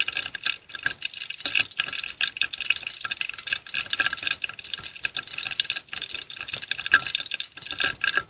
Sound effects > Natural elements and explosions
Sodacan fizz (EDITED)
Subject : A tall 33cl soda can, recorded pointing slightly down to the opening. An edited version with a fair bit of limiters and a denoise to make it more poppy. (Too much) Date YMD : 2025 July 23 In the Early morning. Location : France indoors. Sennheiser MKE600 P48, no filter. Weather : Processing : Trimmed and normalised in Audacity, limiters and a denoise to make it more poppy.